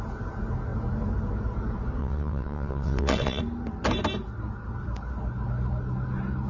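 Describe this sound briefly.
Loud, steady low rumble of running vehicle engines and traffic picked up by a phone recording from inside a car.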